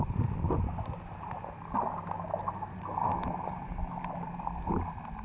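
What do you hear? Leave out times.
Muffled underwater sound from a camera held just below the surface while snorkelling: water sloshing and gurgling with scattered knocks, over a steady low drone.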